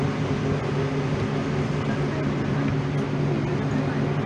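Electric commuter train standing at the platform with its onboard machinery running: a steady low hum with several held tones over an even noise.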